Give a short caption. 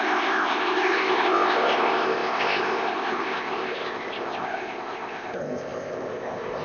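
Several racing motorcycles at full race speed, their engine notes rising and falling in pitch as they pass.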